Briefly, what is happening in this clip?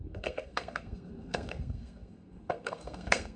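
AA batteries being pressed into the plastic battery compartment of an RC transmitter, against its metal spring contacts.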